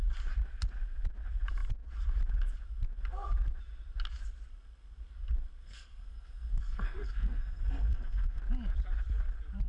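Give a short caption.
Wooden training sticks clacking against each other at irregular intervals in a partner stick-fighting drill, over a steady low rumble.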